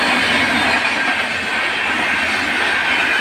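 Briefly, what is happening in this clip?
Passenger coaches of an express train rushing past at speed: a steady rumble and clatter of wheels on rail.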